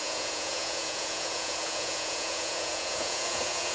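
Electric hand mixer running at a steady speed, its beaters whipping egg whites in a bowl, still short of soft peaks.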